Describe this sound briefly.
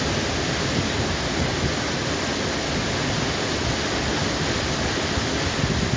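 Waterfall plunging down a rock face into a pool: a steady, continuous rush of falling water.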